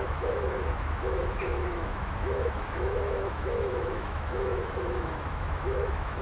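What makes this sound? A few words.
dove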